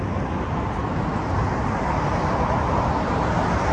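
Road traffic on a nearby highway at night: a vehicle's tyre and engine noise swelling as it approaches over the first two or three seconds, then holding steady.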